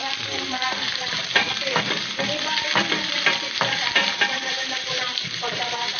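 Chopped garlic and red onion sizzling in oil in a stainless steel pan, stirred with a wooden spatula that scrapes and knocks against the pan bottom many times over the steady hiss.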